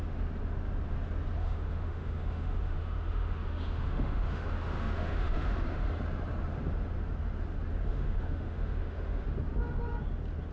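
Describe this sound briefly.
Steady road and traffic noise heard from a moving vehicle, with a heavy low rumble of engine, tyres and wind.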